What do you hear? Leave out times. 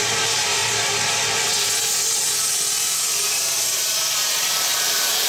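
Woodturning lathe spinning a piece of enju wood while a hand-held hook tool cuts into it.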